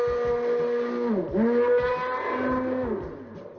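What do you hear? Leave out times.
Hand-held immersion blender motor running in a stainless steel bowl of liquid lotion, a steady whine as it blends the oils and water to emulsify.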